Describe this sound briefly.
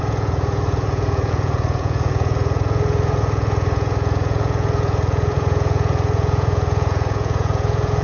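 Garden tractor engines running steadily while plowing sod.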